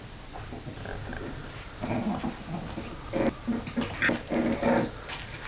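Staffordshire bull terrier puppies play-fighting, giving a string of short growls and yips that start about one and a half seconds in.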